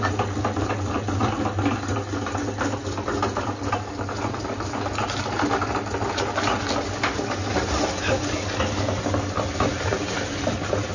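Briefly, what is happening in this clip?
Electric meat grinder running with a steady motor hum, its auger crunching Oreo cookies through the grinder plate with a dense crackle.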